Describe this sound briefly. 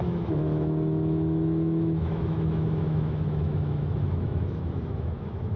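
Skoda Octavia RS 2.0 TSI turbocharged four-cylinder breathing through a Supersprint cat-back exhaust, heard from inside the cabin as the car accelerates through the gears.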